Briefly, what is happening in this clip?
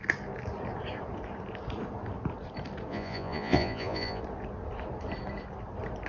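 Cat crunching dry kibble from a glass bowl: irregular crisp crunches and clicks as it chews.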